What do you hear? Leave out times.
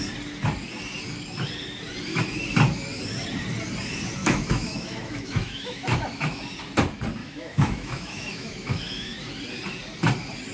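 Small radio-controlled stock cars racing: their electric motors whine, rising in pitch again and again as they accelerate, with frequent sharp knocks from cars hitting each other and the track barriers.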